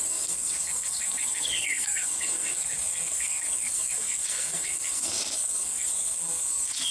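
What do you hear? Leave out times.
Steady, high-pitched drone of insects in the bush.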